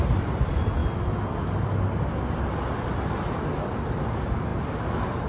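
Steady low rumble of outdoor city ambience: distant traffic noise, even and without distinct events.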